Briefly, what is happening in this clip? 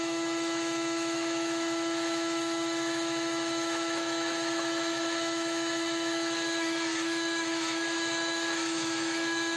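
Wood-Mizer WM4500 industrial band sawmill running: a steady hum at one unchanging pitch.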